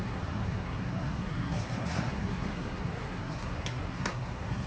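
Street ambience: a steady low rumble of traffic, with a few light clicks around two and four seconds in.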